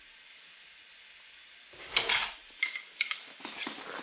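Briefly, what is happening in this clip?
Scattered light clicks and knocks, one with a dull thump, and a few short rustles of small objects being handled.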